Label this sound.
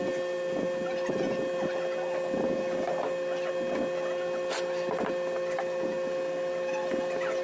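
phone parts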